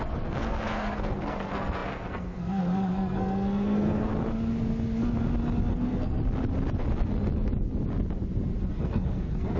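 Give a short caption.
Fiat 850 Spyder's small rear-mounted four-cylinder engine working hard on an autocross run, heard from the open cockpit with wind noise on the microphone. The engine note holds steady.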